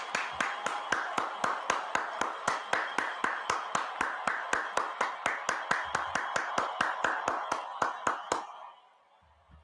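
Applause: one person clapping steadily, about four sharp claps a second, over a softer wash of many hands clapping. It stops abruptly about eight seconds in.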